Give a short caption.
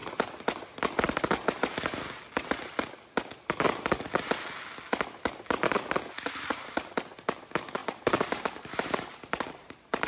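Fireworks display: a dense, nearly continuous run of bangs and crackling from aerial shells bursting.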